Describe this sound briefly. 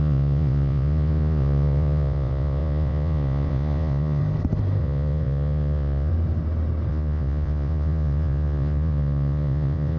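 BMW F800R's parallel-twin engine running under way, its revs rising and falling slowly with the throttle.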